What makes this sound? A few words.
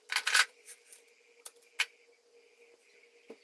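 makeup items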